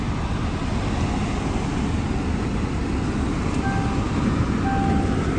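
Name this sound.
car interior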